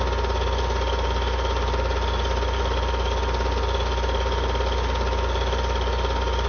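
Super 8 film projector running: a steady, rapid mechanical clatter of the film advancing over a constant motor hum and a fixed whine.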